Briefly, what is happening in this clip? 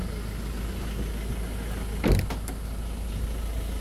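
Inside a pickup truck's cabin as it drives slowly over a rough dirt road: a steady low rumble, broken by a few sharp knocks.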